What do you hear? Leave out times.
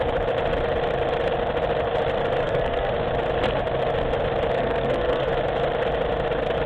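Motorcycle engine running at a steady cruise, heard from an onboard camera with wind and road noise. Its tone holds nearly steady, easing slightly lower over the stretch.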